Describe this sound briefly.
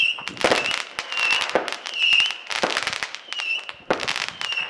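Aerial fireworks display.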